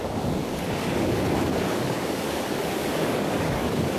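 Steady rushing noise of wind and waves on open water, with no distinct events.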